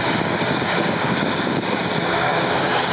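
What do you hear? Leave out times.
ATR 72-600 turboprop taxiing, its twin Pratt & Whitney PW127-series engines at low taxi power.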